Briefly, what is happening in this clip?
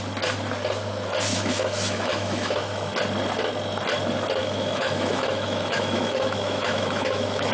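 Peabody 3 kg semi-automatic washing machine running a wash: the motor hums steadily while the blue central agitator churns the sudsy water.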